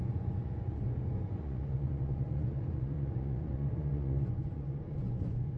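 Cabin sound of a Mercedes-Benz Citaro city bus on the move: a steady engine and road rumble, with the engine hum growing a little stronger about two seconds in.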